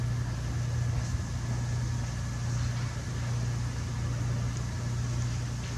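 A steady low mechanical hum, even and unbroken, like a motor or engine running.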